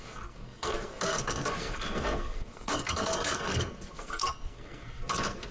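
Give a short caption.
Bent, rusty scrap steel tubing clanking and rattling as it is handled and loaded, in several bursts of metallic clatter.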